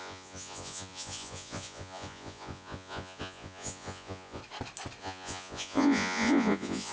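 A small curly-coated dog panting fast and excitedly, several quick breaths a second, while being petted. About six seconds in comes a short wavering whine-like cry, the loudest moment.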